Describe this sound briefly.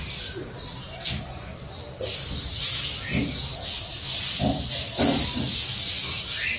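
Handheld whiteboard eraser rubbing across a whiteboard in repeated strokes, wiping off marker writing.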